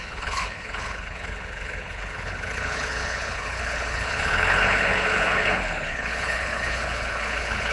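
Lehman ZL936 wheel loader's diesel engine working as the bucket digs into a sand pile and the machine backs away. The engine gets louder for a couple of seconds about halfway through.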